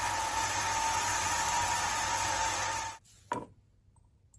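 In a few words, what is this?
lathe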